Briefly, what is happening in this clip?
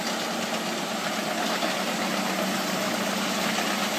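Eschlböck Biber 84 wood chipper, driven by a Fendt 939 tractor, chipping a whole conifer fed in by its crane: a steady, dense grinding of the chipper with the tractor engine under load.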